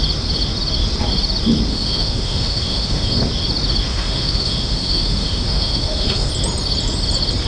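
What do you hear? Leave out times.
Crickets chirping in a steady, evenly pulsing night chorus.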